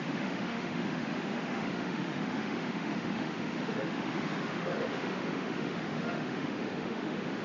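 Steady rush of a small waterfall pouring over rock into churning water.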